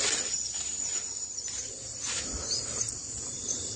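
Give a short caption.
Footsteps on a forest path.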